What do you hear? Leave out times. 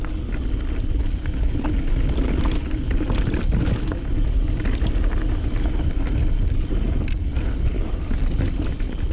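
Mountain bike riding over a rough, rocky dirt trail: tyres grinding over dirt and stones, with a constant clatter of sharp knocks and rattles from the bike over the bumps.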